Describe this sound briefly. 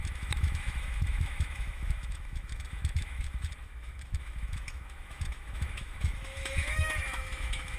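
Downhill mountain bike ridden hard over dirt and rock, heard from a helmet-mounted camera: a steady low rumble of tyres and wind buffeting the microphone, with sharp knocks and rattles as the bike hits bumps.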